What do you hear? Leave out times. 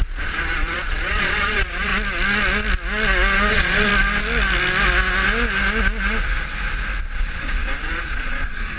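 Husqvarna TC125 two-stroke motocross engine revving hard under riding load, its pitch rising and falling as the throttle opens and closes, with brief drops where it backs off, heard from a camera mounted on the bike.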